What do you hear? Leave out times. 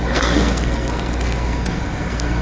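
Food-stall kitchen work.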